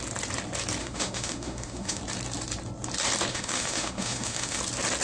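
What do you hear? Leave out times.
Clear plastic sandwich bag crinkling as it is handled, opened and the sandwich pulled out.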